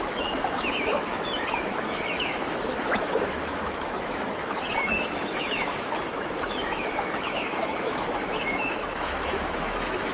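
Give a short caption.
Steady rush of a flowing stream.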